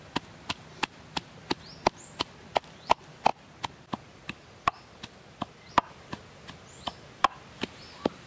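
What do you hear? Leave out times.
Pestle pounding red chili peppers in a mortar.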